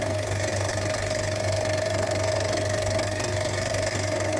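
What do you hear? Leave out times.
A machine running steadily: a fast, even rattle over a constant hum, unchanging throughout.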